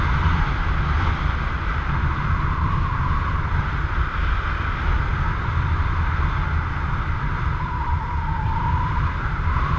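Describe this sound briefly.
Airflow buffeting the camera microphone of a paraglider in flight: a steady low rumble of wind noise with a hiss above it, and a faint wavering whistle now and then.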